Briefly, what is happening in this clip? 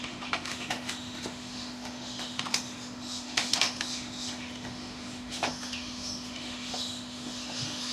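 Birds chirping and calling over the steady hum of an air-conditioning unit.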